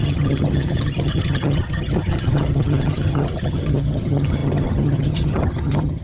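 Wind buffeting the microphone, a heavy low rumble, with scattered knocks and rustling.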